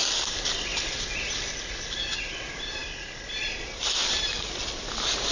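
Footsteps crunching and brushing through dry leaf litter and undergrowth. The steps stop after about half a second, leaving faint bird chirps for about three seconds, then start again.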